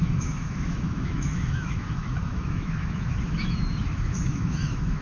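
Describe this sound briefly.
Scattered bird calls, short chirps and whistles, over a steady low rumble.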